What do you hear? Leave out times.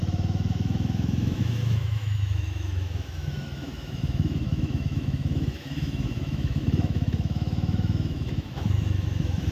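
Bajaj Avenger 220 Street's single-cylinder engine running at low road speed, heard from the saddle.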